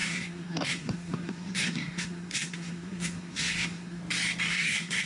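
Pastel pencil scratching on UART 800 sanded paper as a horizon line is drawn in dashes. A longer stroke comes at the start, then a run of short scratches, and another longer stroke about four and a half seconds in. A low steady hum runs underneath.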